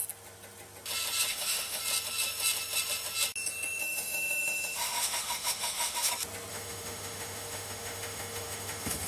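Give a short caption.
Bandsaw running and cutting through a thick block of wood, the blade noise loud and dense while it cuts, dropping to a quieter run several times between cuts.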